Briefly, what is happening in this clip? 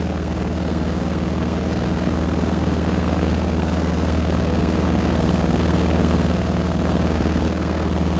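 Steady drone of a small high-wing propeller airplane's engine and propeller, heard from inside the cabin.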